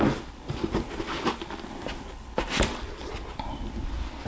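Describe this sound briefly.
Sneakers being handled and shifted about on a tabletop.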